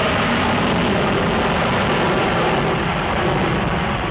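McDonnell Douglas F-15D Eagle's twin Pratt & Whitney F100 turbofans running at high power on the runway for takeoff, a loud, steady jet noise, with the afterburners lit near the end.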